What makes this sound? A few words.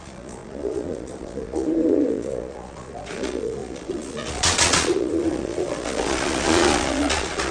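pigeon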